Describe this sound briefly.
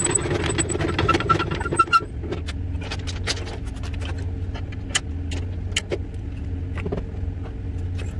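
Pickup truck engine idling steadily behind a hand-cranked trailer tongue jack.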